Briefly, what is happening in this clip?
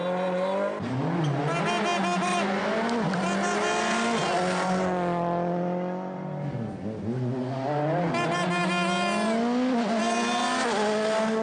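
A run of rally car engines at full throttle. The pitch climbs through each gear, drops sharply at every shift and falls away as each car passes.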